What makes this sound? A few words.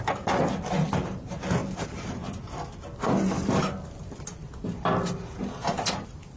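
oven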